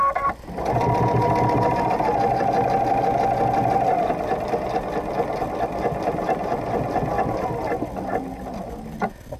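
Domestic sewing machine stitching steadily in free-motion mode with the feed dogs lowered, the quilt guided by hand along a ruler under a ruler foot. After a short burst about a third of half a second in, it runs evenly, then slows and stops a little before the end, followed by a single click.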